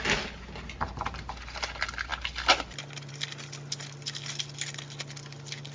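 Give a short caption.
Chef's knife cutting on a wooden cutting board.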